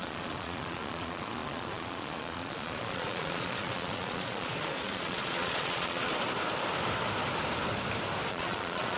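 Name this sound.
rain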